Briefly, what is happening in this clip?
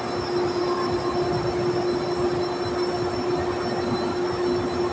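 Drilling rig machinery running.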